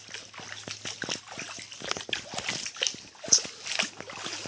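Irregular crackling and rustling of leaves and twigs as someone moves through dense undergrowth.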